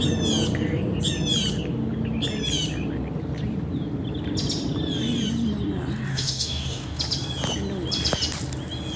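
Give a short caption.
Birds calling in a rapid series of high, down-slurred chirps over a steady low hum.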